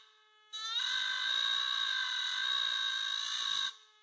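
Handheld electric engraving tool cutting into a metal control panel, giving a loud, high-pitched whine. Just after the start it drops to a quieter, lower hum for under a second, then rises back into the whine; near the end it drops to the hum again.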